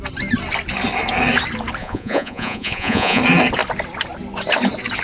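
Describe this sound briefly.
Rowing a metal rowboat: the oars creak and knock in their pin oarlocks and the blades splash in the water, over and over with each stroke.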